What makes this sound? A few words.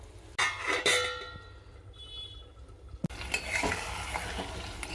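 cooking pot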